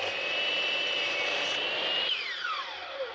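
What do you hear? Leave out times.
A DeWalt 12-inch compound miter saw with a Diablo 44-tooth carbide blade switches on.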